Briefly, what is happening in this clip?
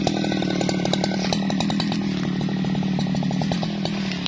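Jonsered two-stroke chainsaw running loudly.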